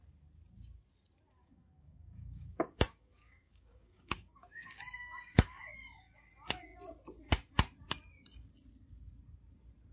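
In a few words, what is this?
rooster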